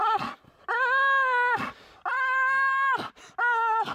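Dog whining and grumbling through a stick clenched in its jaws while pulling in tug of war: four high, drawn-out calls, two short and two long held ones in the middle, each sagging in pitch at the end.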